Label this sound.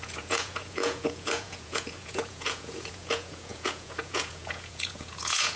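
chewing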